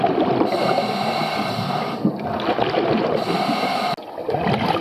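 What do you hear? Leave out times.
A scuba diver breathing through a regulator underwater.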